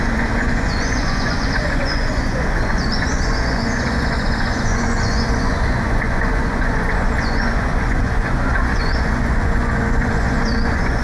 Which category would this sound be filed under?
Soundscapes > Nature